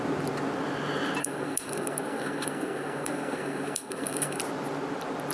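Light metal clicks of a cut-down paperclip working in the pin hole of a Molex connector, pressing in the locking tabs on a crimped terminal: four sharp clicks spread over a few seconds.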